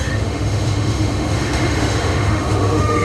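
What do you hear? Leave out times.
CC206 diesel-electric locomotive hauling a passenger train sounds its horn.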